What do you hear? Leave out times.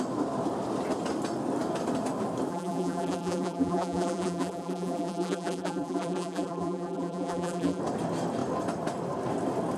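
Narrow-gauge train running steadily along its track, heard from an open carriage: a continuous rumble of wheels on rails with a fine, even clatter of rail joints and faint humming tones.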